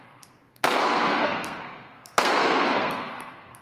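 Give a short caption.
9mm Smith & Wesson M&P 2.0 pistol fired slowly for accuracy.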